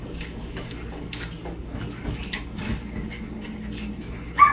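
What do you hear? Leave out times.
Small dog whining and yipping in short squeaks while it stands up in a wire crate, straining at a toy hanging out of reach.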